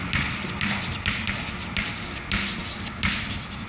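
Chalk writing on a blackboard: about seven sharp chalk taps at irregular intervals, with faint scratching between them.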